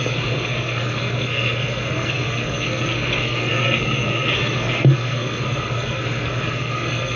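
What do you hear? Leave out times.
A steady low hum with three short thumps.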